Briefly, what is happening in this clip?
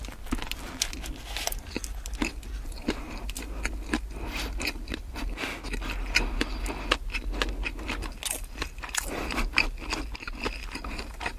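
Close-miked chewing of soft bread and sausage, with many small wet mouth clicks and crackles.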